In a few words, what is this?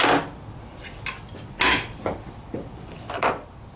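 sawhorse legs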